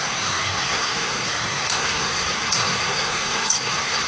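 Vegetables sizzling steadily in a pot on a gas stove, with three light clinks of a spoon against a ceramic bowl as green peas are scraped in.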